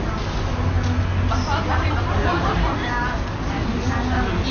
henriettenpark, leipzig lindenau.
jugendliche beim spielen im henriettenpark, dazu fahrradfahrer & passanten.